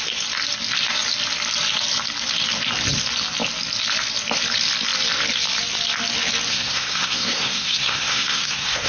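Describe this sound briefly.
Rohu fish steaks sizzling in hot oil, a steady hiss with frequent sharp crackles and pops, while a metal turner moves and flips the pieces in the pan. The fish is being fried lightly before it goes into a curry.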